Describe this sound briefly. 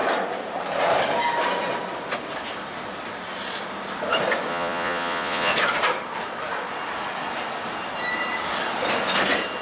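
Freight train cars rolling past close by.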